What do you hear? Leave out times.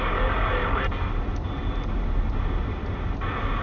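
CB radio receiver on the 27 MHz AM band giving out continuous hiss and static, with garbled, distant voices breaking through it, over the low road rumble of the car.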